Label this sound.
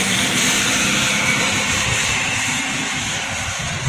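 engine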